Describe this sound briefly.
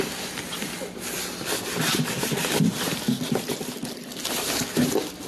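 Cardboard box and packing paper being handled and rummaged through: irregular rustling and scraping with scattered knocks.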